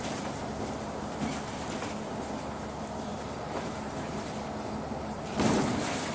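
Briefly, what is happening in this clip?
Interior of a Wright Solar single-decker bus with a ZF automatic gearbox running along: a steady engine and road drone.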